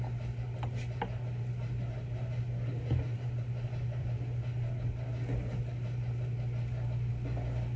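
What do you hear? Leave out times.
A steady low machine hum with a few faint clicks.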